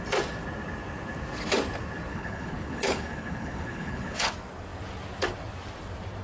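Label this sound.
clicks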